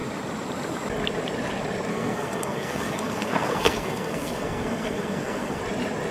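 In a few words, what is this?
pearls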